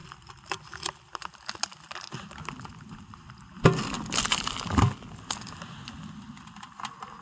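Crackling and snapping of a quarter-inch glaze of ice as an iced-over mailbox is broken open by hand. Scattered small cracks and clicks run throughout, with two louder cracking, scraping noises about three and a half and five seconds in.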